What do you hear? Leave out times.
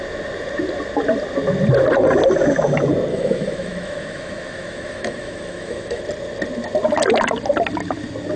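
Scuba diver breathing underwater through a regulator.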